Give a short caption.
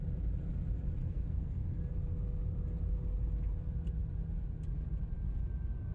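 Off-road 4x4 driving: a steady, loud low rumble of engine and tyres.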